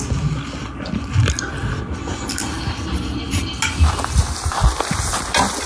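Cutlery and dishes clinking and scraping at a meal: scattered small clicks and knocks, with a louder clatter near the end.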